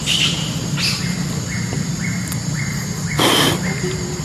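Insects chirring in a steady high-pitched drone, with a few faint short calls and one louder brief burst of noise about three seconds in.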